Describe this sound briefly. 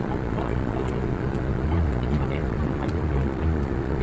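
Route bus running, heard from the driver's seat inside the cabin: a steady low engine drone with scattered small clicks and knocks.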